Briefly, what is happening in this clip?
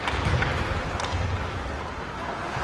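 Ice hockey play: a steady wash of skates on the ice with several sharp clacks of sticks and puck.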